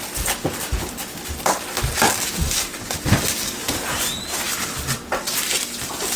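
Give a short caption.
Plastic-wrapped packages of meat being handled: rustling plastic food wrap and irregular taps and clicks as the packages are set down and stacked on a stone countertop.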